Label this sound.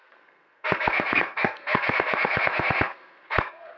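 airsoft gun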